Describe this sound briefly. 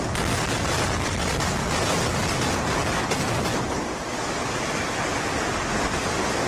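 Building demolition: a steady, loud rushing rumble of collapsing debris and billowing dust.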